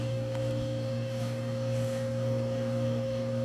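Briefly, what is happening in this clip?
American Standard heat pump outdoor unit in defrost mode, its outdoor fan stopped: a steady deep electrical hum from the running unit.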